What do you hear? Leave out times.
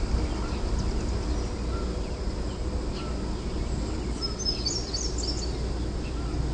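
Outdoor ambience.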